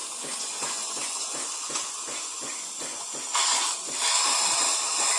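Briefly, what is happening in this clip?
Compressed-air duster can held upside down, spraying its liquid propellant into a cup of water with a steady hiss.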